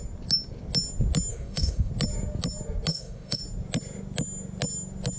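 Claw hammer striking the head of a steel bolt, driving it into soft sandy ground. Steady blows about two a second, each with a short metallic ring.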